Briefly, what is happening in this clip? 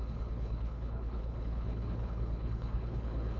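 Old dump truck's engine idling steadily with a deep, even hum while the emptied dump bed lowers.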